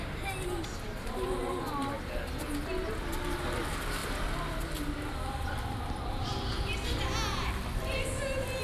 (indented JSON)
{
  "title": "Zhongzheng Rd., Tamsui Dist., New Taipei City - Soundwalk",
  "date": "2016-03-14 16:03:00",
  "description": "Walking on the road, To the church, Traffic Sound",
  "latitude": "25.17",
  "longitude": "121.44",
  "altitude": "13",
  "timezone": "Asia/Taipei"
}